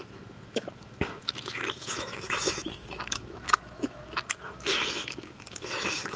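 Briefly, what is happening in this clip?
A person biting and chewing soft, braised spicy lamb leg meat and skin off the bone, with many small irregular mouth clicks and smacks in bursts.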